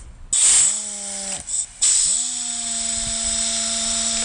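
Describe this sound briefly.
ARO half-ton pneumatic chain hoist's air motor running, a steady whine over hissing exhaust air, as the load chain and hook travel.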